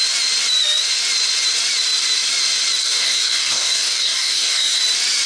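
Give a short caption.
Cordless drill running steadily at speed with a rubber sticker-eraser wheel pressed to a car's window glass, rubbing off sticker residue. A continuous high whine that wavers slightly in pitch as the wheel is pressed and moved.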